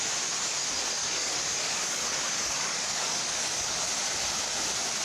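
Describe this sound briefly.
Steady rushing of running water, an even hiss with no rhythm.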